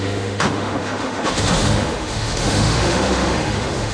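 A vehicle engine: a sharp click a little over half a second in, then about a second later the engine starts and settles into a steady, low running rumble.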